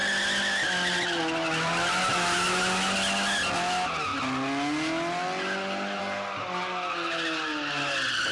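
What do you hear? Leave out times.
Mazda Miata doing donuts: the engine revs rise and fall over and over while the tyres squeal and skid on the asphalt. The engine is running with maple syrup in its crankcase in place of engine oil.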